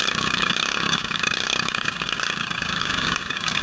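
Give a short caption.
Several racing riding lawn mower engines running at idle and low throttle, close to the microphone.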